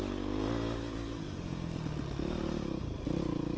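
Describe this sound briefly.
Dirt bike engine running under load on a rough trail, its pitch rising and falling as the rider revs and changes speed, with occasional knocks from the bike over rocky ground.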